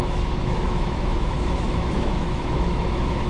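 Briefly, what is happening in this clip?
Taiwan Railway local electric multiple-unit train running at speed, heard from inside the carriage: a steady low rumble of wheels on rail with a faint steady tone above it.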